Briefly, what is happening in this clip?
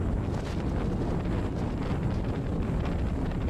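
Heavy wind buffeting the microphone on a boat running at speed, over a steady rush of outboard motors and water from the boats planing side by side.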